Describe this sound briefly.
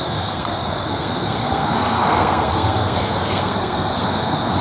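Crickets chirping steadily in a fast, continuous pulse.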